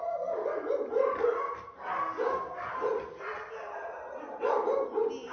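A dog barking repeatedly in short runs of quick barks.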